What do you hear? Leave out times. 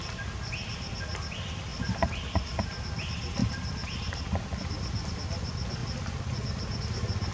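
Forest ambience: an insect chirping in rapid pulsed trains throughout.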